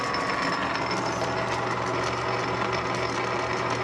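Metal lathe running: a steady motor hum under a busy mechanical whir.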